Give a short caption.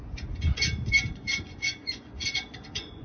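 Light metallic clicks and taps of hands and a tool working the brass Schrader service-port caps and valve cores on the refrigerant pipework.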